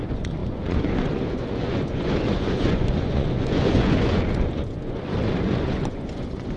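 Wind rushing over a helmet-mounted camera's microphone as a mountain bike rides fast down a gravel trail, with a few light clicks; the noise swells loudest in the middle and eases near the end.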